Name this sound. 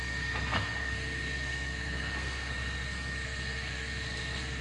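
lathe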